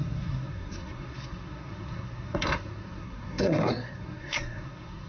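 Small steel bolts and parts clinking as they are handled and set down on a workbench: a few separate clinks and one short clatter in the middle, over a low steady hum. The Allen bolts are being unscrewed by hand from the front of a T-90 manual transmission case.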